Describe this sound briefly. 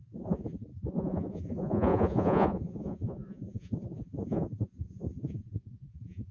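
Draft horses close by: a run of short, rough horse noises and knocks as they move about.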